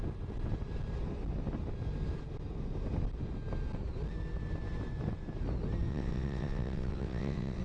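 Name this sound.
motorcycle engine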